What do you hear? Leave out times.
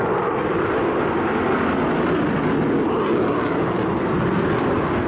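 Avro Vulcan XH558's four Rolls-Royce Olympus turbojet engines running, a loud, steady jet noise as the delta-wing bomber banks overhead during its display.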